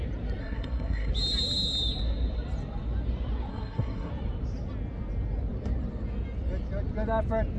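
A referee's whistle blown once, briefly, about one and a half seconds in, then a football kicked hard with a single sharp thud about three and a half seconds in, over a steady low rumble and spectators' voices that rise near the end.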